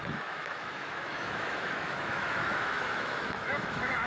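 City street ambience: a steady wash of traffic noise, with a few light clicks.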